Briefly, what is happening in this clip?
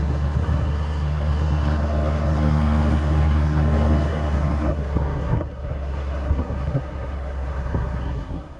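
A truck's International six-cylinder turbo diesel running.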